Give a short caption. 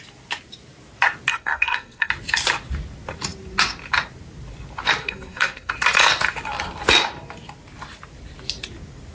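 A suction car phone mount and its plastic packaging being handled during unboxing: a run of crinkles and sharp plastic clicks.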